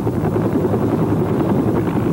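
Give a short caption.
Steady low rumble of an aircraft in flight, heard from on board.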